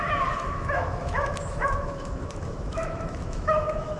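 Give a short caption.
Beagles baying on a swamp rabbit's trail: a string of drawn-out, pitched howls.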